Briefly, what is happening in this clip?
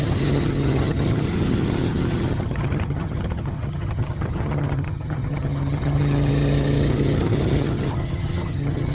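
Suzuki DL1000 V-Strom's V-twin engine heard from the rider's seat while cornering, its note climbing and falling several times as the throttle is opened out of bends and closed into them. Wind buffets the microphone throughout.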